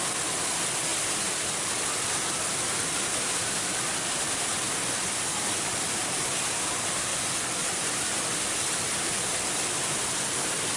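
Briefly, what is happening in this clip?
Flood-swollen creek water pouring over a limestone ledge and through rapids: a loud, steady rush of white water.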